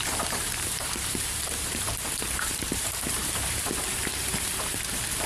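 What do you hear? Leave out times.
Steady rainfall.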